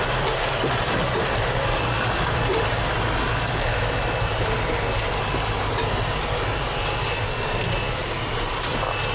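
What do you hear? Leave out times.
A Mercedes 4x4 van's engine pulling steadily as it drives over a snowy track, heard from inside the cab as a constant low drone with body and tyre noise over it.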